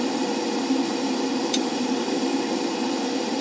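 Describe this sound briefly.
Panko-breaded broccoli florets deep-frying in a pot of oil.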